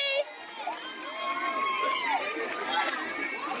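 Theatre audience cheering and screaming, many high voices whooping at once; the noise dips briefly about half a second in, then builds back up.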